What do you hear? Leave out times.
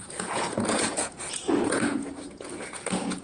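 A small knife slitting packing tape on a cardboard shipping box, with tape tearing and cardboard scraping and rustling in irregular bursts.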